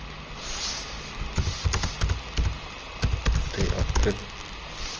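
Computer keyboard keystrokes: a quick run of typed keys from about one and a half seconds in, with a firmer press near the end as the command is entered.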